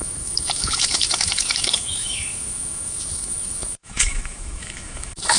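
Outdoor waterside ambience: a steady high-pitched hiss, a quick run of faint clicks, then two short, louder noises that start abruptly after cuts in the sound, the louder one near the end.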